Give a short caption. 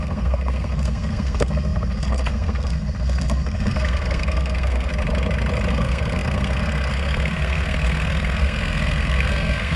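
Harley-Davidson Road Glide V-twin engine running under way, mixed with steady wind and road noise at the low front-wheel mount.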